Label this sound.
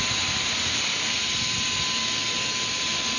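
hiss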